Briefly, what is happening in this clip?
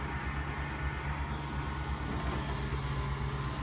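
1995 Komatsu PC650 hydraulic excavator's diesel engine running steadily.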